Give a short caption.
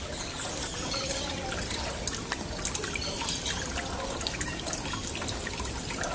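Water trickling and splashing steadily over a small stacked-stone garden waterfall into a pond.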